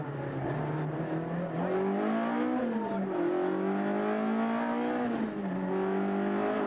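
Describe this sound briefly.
Engine of a Peugeot 206 rally car heard from inside the cabin at stage speed. It is held at steady high revs for long stretches.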